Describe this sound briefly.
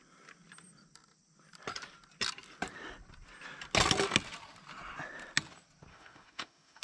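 Scattered knocks, clicks and rattles from gear being handled.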